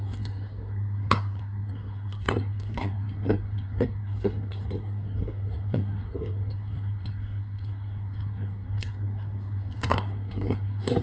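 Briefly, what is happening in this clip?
A person chewing and crunching a piece of baked Mexican edible clay.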